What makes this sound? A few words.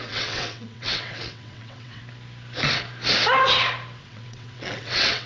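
sneeze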